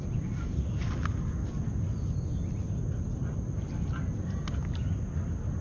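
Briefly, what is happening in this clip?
Outdoor ambience by open water: a steady low rumble of wind on the microphone, a thin steady high whine like an insect, and a few faint chirps and clicks here and there.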